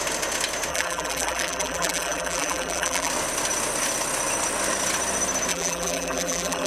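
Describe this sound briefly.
Crawler bulldozer's diesel engine working hard as the blade shoves a heap of earth, with a rapid clatter from the running gear.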